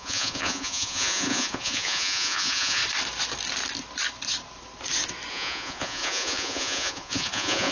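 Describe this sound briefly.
A sheet of thin kami origami paper rustling and crinkling as it is folded and creased by hand, with scattered sharp crackles as the creases are pressed.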